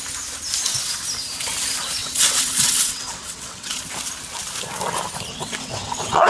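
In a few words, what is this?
dog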